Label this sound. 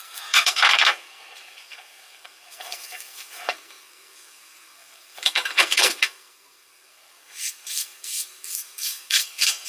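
brush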